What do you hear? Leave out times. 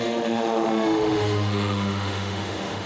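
Twin-engine propeller plane climbing out at takeoff power, its engine and propeller drone swelling as it passes close overhead.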